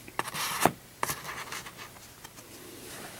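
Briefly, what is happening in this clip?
Fingers handling small plastic toy figures and rubbing over the camera close to its microphone: a string of short scrapes, rubs and clicks.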